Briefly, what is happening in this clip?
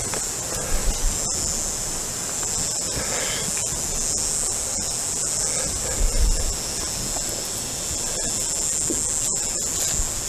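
Steady high-pitched drone of insects, with a few soft bumps and rustles from sweet potatoes being pulled out of the soil by hand.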